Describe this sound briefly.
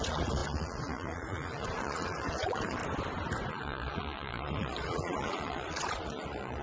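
Steady rushing noise.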